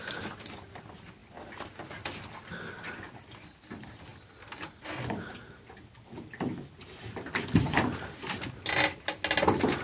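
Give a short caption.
Water sloshing and splashing around a man wading and an aluminum fishing boat being guided alongside a dock.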